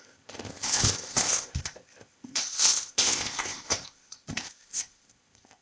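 Crunchy crisps being crushed and crumbled against a hard surface, in several rough crunching bursts with short pauses between them.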